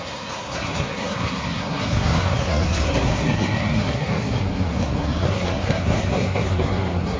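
Freight cars rolling past close by: steel wheels rumbling and clattering over the rails, growing louder about a second in and easing off near the end.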